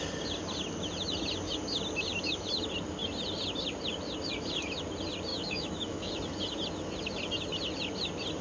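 A brood of chicks peeping continuously: many short, high, downward-sliding peeps, several a second, over a steady low hum.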